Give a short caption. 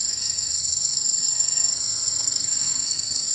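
Steady high-pitched insect chorus.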